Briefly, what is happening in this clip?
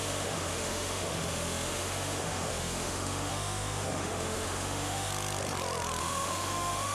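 Small open-exhaust engine running on a gasoline-nitro mixture syringed into its intake.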